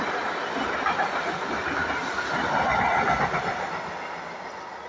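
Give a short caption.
Freight train of tank wagons passing close by.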